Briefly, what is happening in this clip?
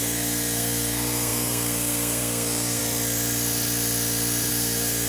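A Makita MM427 26cc four-stroke brushcutter engine on a test run.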